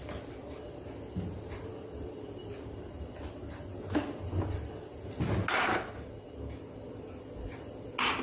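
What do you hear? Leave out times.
Steady high-pitched insect trill, as of crickets, under scattered knocks and light clatters.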